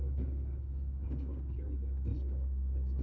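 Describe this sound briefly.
Steady low road rumble and tyre noise inside a car travelling at highway speed on wet pavement, with an indistinct voice-like sound underneath.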